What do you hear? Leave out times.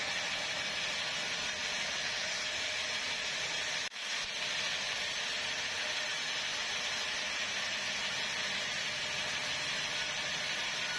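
Large sawmill band saw running and cutting lengthwise through a teak log: a steady high hiss of the blade in the wood over the machine's low drone, broken by three very brief dips.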